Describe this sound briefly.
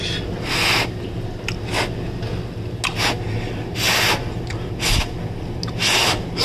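A man eating spicy instant ramen noodles: about eight short hissing slurps and breaths.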